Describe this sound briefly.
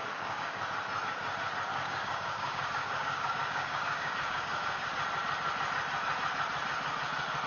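1998 Kawasaki Vulcan 1500's V-twin engine idling steadily just after being started, with an even run of firing pulses.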